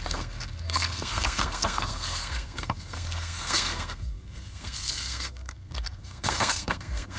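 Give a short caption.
Sheets of printer paper rustling and scraping as they are handled and turned, with irregular sharp clicks and a low rumble of handling noise.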